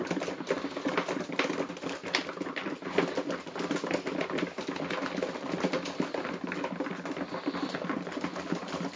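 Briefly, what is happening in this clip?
A flock of pigeons pecking seed off a loft floor: a dense, irregular patter of quick beak clicks, like fast typing.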